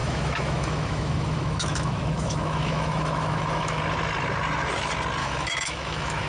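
A steady low mechanical hum, with a few short sharp clicks of dishes and shellfish being handled as two people eat, and a brief low sound near the end.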